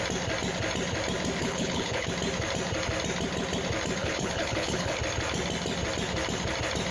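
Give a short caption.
1945 Lister D reverse-rotation single-cylinder four-stroke petrol stationary engine running steadily, firing in an even, rapid beat.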